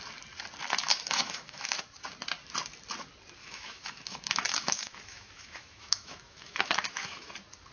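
Clear slime packed with craft pom-poms being stretched and squeezed by hand: faint, irregular sticky crackling and clicking in short clusters.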